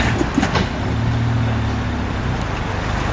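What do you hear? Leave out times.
Jeep Wrangler's engine revving up and dropping back again and again as the Jeep crawls over boulders, its pitch rising and falling with each push of the throttle.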